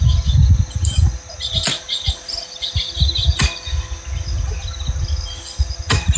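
Three sharp strikes of a long-handled digging tool chopping into the soil, a second and a half to two and a half seconds apart, with insects chirping faintly.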